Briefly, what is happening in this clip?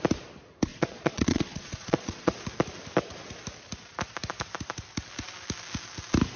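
Consumer firework cake firing.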